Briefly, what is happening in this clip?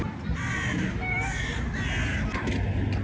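Cat meowing several times.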